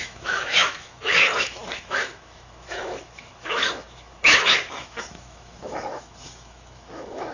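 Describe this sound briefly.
Five-week-old red-nose pit bull puppy growling and yapping in short irregular bursts while being handled in play.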